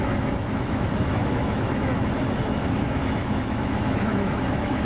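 Fire apparatus engine running steadily while pumping water to hose lines: a constant engine drone under an even rushing noise.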